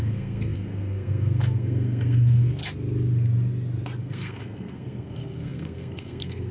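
A steady low rumble that swells about one and a half to three and a half seconds in and then falls back, with a few light clicks of hands handling food and its wrapping.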